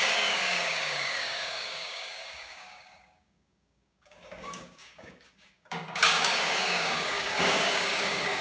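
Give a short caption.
Angle grinder with a wire wheel brushing rust and grease off a steel vehicle frame, in two runs.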